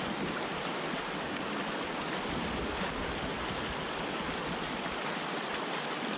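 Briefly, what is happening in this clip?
Steady rush of water pouring over a concrete lake spillway and running off through a shallow stream.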